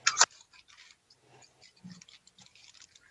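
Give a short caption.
Metal binder clips being handled.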